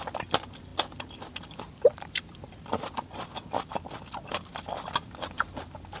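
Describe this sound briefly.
Biting and chewing of large, crunchy red grapes: a quick, irregular run of crisp crunches and clicks as the firm grapes are bitten into and chewed.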